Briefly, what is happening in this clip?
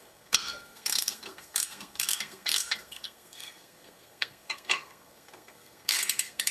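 A 7mm Allen driver ratcheting in short bursts of rapid clicks as the front brake caliper guide bolts are turned out, with pauses between the bursts.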